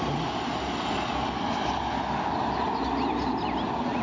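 Mercedes-Benz Sprinter ambulance van driving along a street: steady engine and road noise, with a few faint high chirps in the second half.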